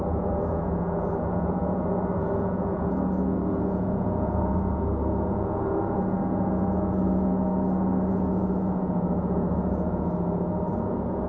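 Gongs of a triple gong bath, a large Paiste gong among them, played continuously with a mallet. They make a dense, sustained wash of many overlapping tones at a steady level, with no single sharp strike standing out.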